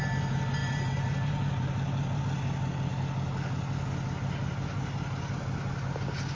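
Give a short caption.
Canadian National diesel switcher locomotive running as it passes.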